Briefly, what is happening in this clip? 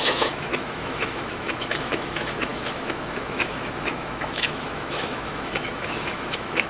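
Close-miked eating sounds: chewing and mouth noises with many short sharp clicks.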